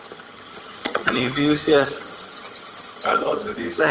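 A man's voice, quiet and indistinct, in two short stretches, over a light metallic jingling.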